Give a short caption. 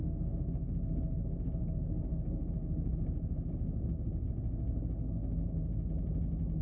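Two-seat glider rolling out on a paved runway: a steady, loud low rumble from its wheel on the asphalt carried through the fuselage into the cockpit.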